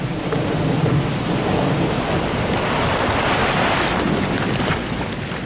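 A steady, rain-like hiss of noise that swells a little about two and a half to three and a half seconds in, with a few faint clicks near the end.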